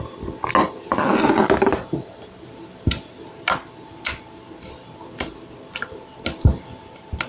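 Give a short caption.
Homemade glue-based slime being squeezed and pressed by hand, giving a string of sharp pops and clicks.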